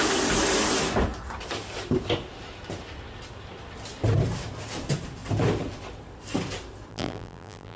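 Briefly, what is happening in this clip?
Off-camera workshop handling noises.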